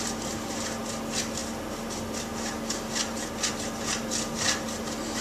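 Cheese being grated on a steel box grater: a run of quick scraping strokes, about three a second, that stops near the end.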